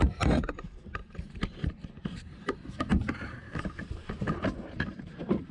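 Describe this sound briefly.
Handling noise: irregular knocks, clicks and rubbing as the camera is shifted about and gloved hands reach behind the toilet to its plastic water-supply fitting.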